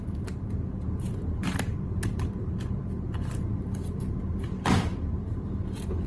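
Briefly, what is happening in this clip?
Small hand-work sounds on a taken-apart LED bulb.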